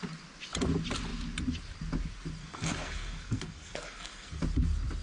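Scattered knocks and clicks on a small boat over a low rumble, with a heavier thump about five seconds in.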